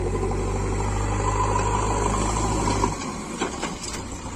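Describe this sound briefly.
JCB 3DX backhoe loader's diesel engine running under load, revving up and easing off repeatedly as the machine drives and manoeuvres with a full front bucket.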